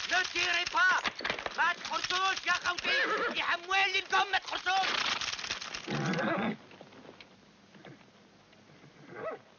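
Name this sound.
horses and crowd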